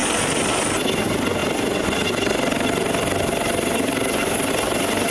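Helicopter rotor and engine running steadily as the helicopter hovers low over a ship's flight deck.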